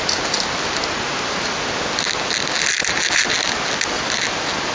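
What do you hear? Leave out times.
Handling noise from a small handheld camera.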